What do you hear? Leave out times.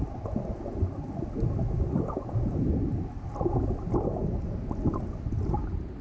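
Underwater rumble and sloshing of rough, choppy sea water against a camera held below the surface, dense and muffled.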